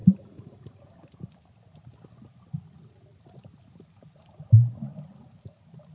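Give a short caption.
Muffled underwater sound picked up by a camera held below the sea surface, with a few loud dull thumps.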